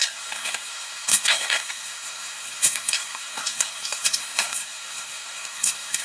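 Cable ties being fastened around a car-stereo wiring harness: scattered light plastic clicks and ticks at uneven spacing, the sharpest about a second in.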